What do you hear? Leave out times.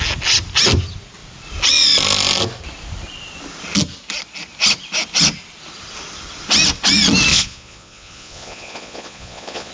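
Ryobi cordless drill/driver driving screws into wooden boards.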